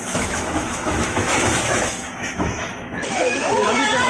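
Water rushing along a water slide under a rider's mat, with indistinct voices in the background and a single sharp knock a little past halfway.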